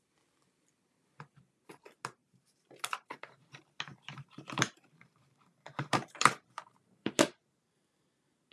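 Clear plastic stamp case and clear photopolymer stamps being handled: a run of sharp plastic clicks and crinkles. It starts about one and a half seconds in and stops about seven and a half seconds in, loudest near the end.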